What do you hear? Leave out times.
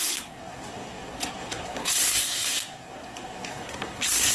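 Cordless impact wrench run on the lug nuts of a pickup truck's wheel in a series of short bursts, about ten in all.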